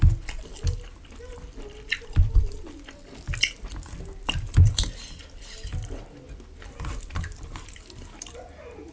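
Fingers mixing rice and duck curry in a steel plate: irregular wet squelching and clicks, with a few heavier thuds against the plate.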